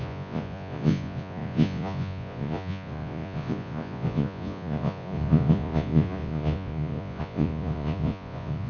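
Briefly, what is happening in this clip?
Train running along the track: a steady rumble with the wheels clicking and clacking over the rails.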